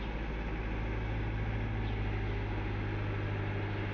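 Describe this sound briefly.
Small tractor's engine running steadily at low revs as the tractor drives closer with a front-loader full of logs, growing slowly louder.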